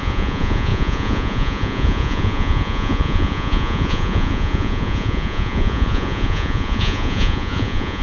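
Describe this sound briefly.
JR East E501 series electric train, motor car MoHa E501-2, running along the line: a steady low rumble of wheels on rail, heard inside the car, with faint steady whines above it.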